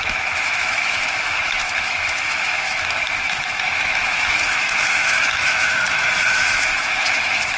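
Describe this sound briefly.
Steady rushing rumble of a dryland dog rig rolling fast over a dirt and leaf-litter forest trail, pulled by a team of four Siberian huskies.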